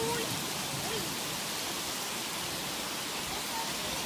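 Steady rushing noise of heavy rain falling through leaves, mixed with a flooded, muddy mountain river rushing below.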